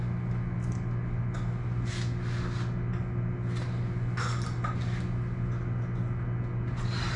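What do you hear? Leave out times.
Light clicks, taps and rustles of hands handling parts and a drill at a metal garage door, over a steady low hum.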